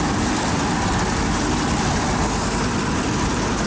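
Motor of a bangka outrigger boat running steadily under way, under a loud rush of wind and water as it crosses choppy waves.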